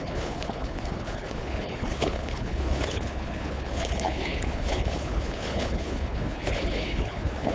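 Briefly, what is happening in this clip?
Footsteps on a dry grass and straw path: soft, irregular crunches and ticks over a low steady rumble.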